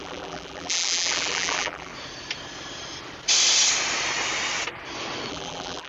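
Two hissing bursts, each strong for about a second and then trailing off more softly, with a small click between them.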